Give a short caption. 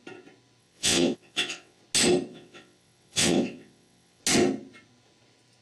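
A hammer striking a steel punch set against the old extension housing bushing in a Chrysler 46RE transmission's aluminum extension housing, collapsing the bushing and driving it out.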